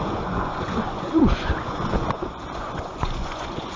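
Shallow surf washing and splashing around the hull of an inflatable kayak as it is brought through the shallows onto the beach. A short falling voice-like sound about one and a half seconds in.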